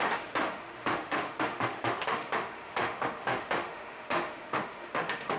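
Wooden pestle pounding lemongrass stalks on a thick round wooden chopping block to crush them. A steady run of sharp wooden knocks, about three or four a second.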